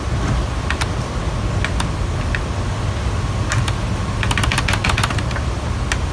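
Sharp plastic clicks and taps from a Dell Inspiron N5010 laptop's plastic case being handled and worked with a small screwdriver: single clicks at first, then a quick flurry of clicks a little past the middle.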